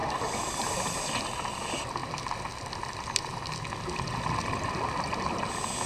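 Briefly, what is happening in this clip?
Scuba diver breathing on a regulator underwater.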